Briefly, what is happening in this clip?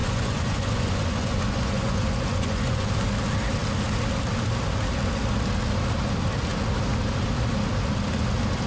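Steady rush of airflow and engine noise on the flight deck of a Boeing 737-800 on final approach, with the landing gear down and flaps at 30. A few faint steady tones sit on top of the noise.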